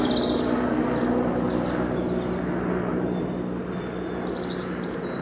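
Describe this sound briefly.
AgustaWestland AW109 twin-turbine helicopter passing overhead.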